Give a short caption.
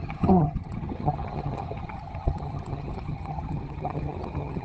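Muffled water sloshing and gurgling picked up by a camera held underwater, an uneven low rumble.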